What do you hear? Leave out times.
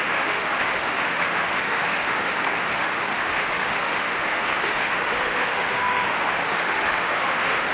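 Large concert-hall audience applauding steadily.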